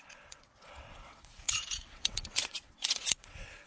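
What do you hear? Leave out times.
Aluminium climbing carabiners and quickdraws clinking and clicking against each other and a bolt anchor as the climber clips in, with the nylon rope being handled. Many sharp metal clicks come at irregular moments, mixed with low thumps.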